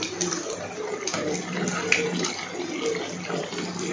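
Hot oil sizzling with small, irregular crackles as flat rounds of sweet batter deep-fry in a pan.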